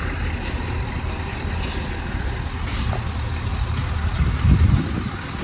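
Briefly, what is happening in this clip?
A vehicle engine running steadily at idle, a low even hum.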